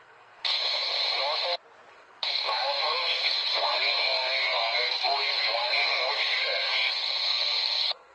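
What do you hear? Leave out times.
Railroad radio voice traffic heard through a scanner speaker, thin and band-limited.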